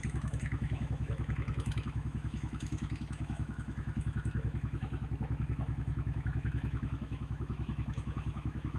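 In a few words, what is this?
boat engine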